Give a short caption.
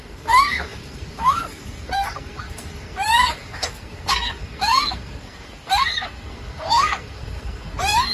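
Juvenile Australian magpie begging calls.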